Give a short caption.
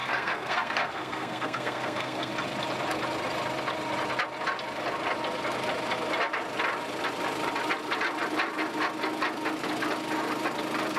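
A skiff's four-stroke outboard motors running steadily at low speed, with many irregular clicks and taps over the engine hum.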